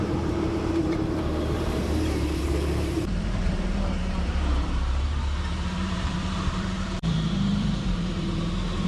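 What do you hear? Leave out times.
Mahindra CJ3B jeep's engine running as the jeep drives slowly, its pitch rising and falling a few times with the throttle.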